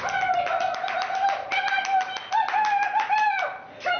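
Rapid hand clapping under a long, high-pitched coaxing call, which steps up in pitch partway through. It is a handler urging a harnessed dog to pull a weighted cart.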